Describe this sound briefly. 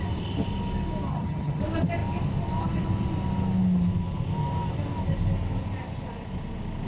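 Interior sound of a Mercedes-Benz Citaro C2 K city bus on the move, its OM936 six-cylinder diesel and automatic gearbox running.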